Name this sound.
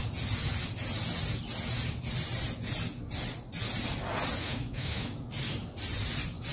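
spray paint can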